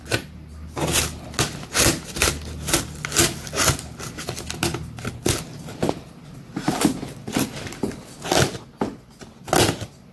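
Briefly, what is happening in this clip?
Scissors cutting and scraping through packing tape along the seams of a cardboard box, with tape tearing and cardboard crackling: a quick, irregular run of sharp clicks and rasps, with a few short lulls.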